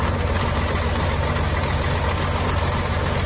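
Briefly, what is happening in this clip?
Caterpillar 966C wheel loader's 3306 six-cylinder diesel engine idling steadily, heard up close at the engine compartment as an even, deep hum.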